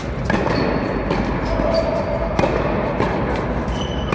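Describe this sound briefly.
Tennis rally.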